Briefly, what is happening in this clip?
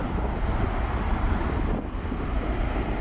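Boeing 767's twin turbofan engines at takeoff thrust during the takeoff roll, heard from behind: a deep rumble under a broad jet hiss.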